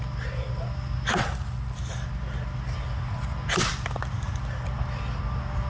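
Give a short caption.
Axe chopping into a box elder log.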